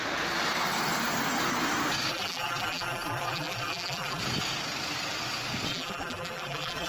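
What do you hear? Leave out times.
Bus engine running as the bus pulls away from the stop and drives off, fading slightly.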